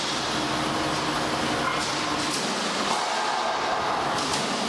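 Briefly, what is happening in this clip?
Steel coil decoiler and two-wave guardrail roll forming line running: steady, loud mechanical noise with a faint hum and a few brief clicks.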